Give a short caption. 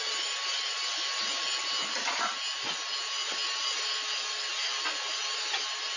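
A motor-driven machine running steadily: a dense whirring hiss over a steady hum, pulsing slightly in loudness.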